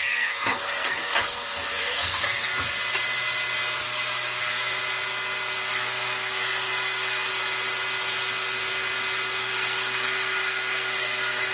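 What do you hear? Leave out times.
Fadal CNC vertical milling machine running its cycle: a steady machine hum with scattered clicks.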